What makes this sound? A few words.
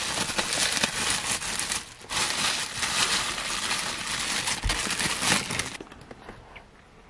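plastic packaging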